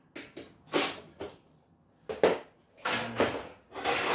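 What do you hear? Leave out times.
Metal cage frame parts clattering and knocking as they are handled and shifted, with a cordless drill set down among them.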